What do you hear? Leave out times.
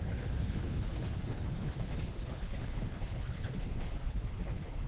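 JR Freight container train passing close by behind an EH500 electric locomotive, a steady heavy rumble of wheels on rail from the long string of container flat wagons.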